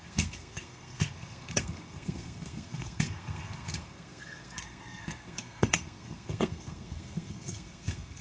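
Small screwdriver turning out screws from a floppy drive's sheet-metal chassis: irregular light clicks and taps, one every half second to a second or so.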